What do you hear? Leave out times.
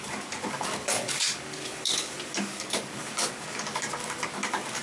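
Metal bar clamps clanking and clicking as they are set and tightened on a glued-up wooden block.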